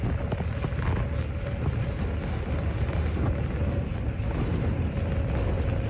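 Steady low engine and road rumble heard from inside a 1990s Sydney bus at motorway speed, with a thin steady whine on top.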